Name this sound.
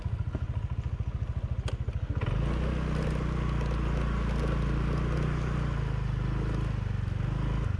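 vehicle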